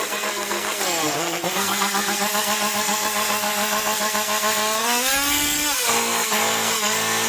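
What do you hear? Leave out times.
ECHO CS-2511TS top-handle chainsaw's small two-stroke engine, run with no bar or chain fitted, revved up and down again and again on the throttle during carburetor adjustment.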